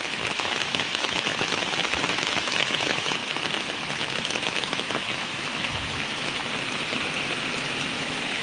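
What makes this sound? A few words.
rain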